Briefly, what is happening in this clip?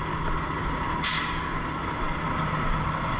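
Semi truck's diesel engine running steadily.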